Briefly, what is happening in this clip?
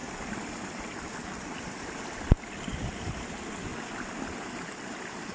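Creek water flowing and trickling steadily.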